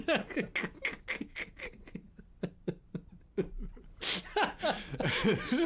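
Men laughing in rapid, breathy bursts of chuckling, with a fuller, voiced stretch of laughter near the end.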